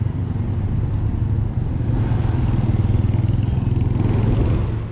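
An engine running steadily at an even, unchanging pitch, then cutting off suddenly near the end.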